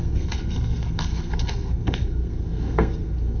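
Trading cards being handled and sorted by gloved hands: light, irregular clicks and taps as cards are squared and set down on a stack.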